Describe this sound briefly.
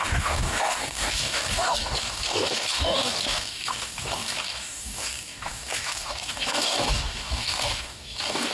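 Hands splashing and sloshing in shallow, weedy floodwater while grabbing at a catfish, with repeated uneven splashes and trickles of water.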